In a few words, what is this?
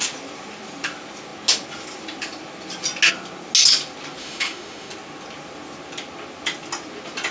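bicycle wheel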